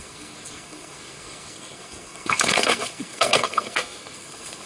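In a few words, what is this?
firewood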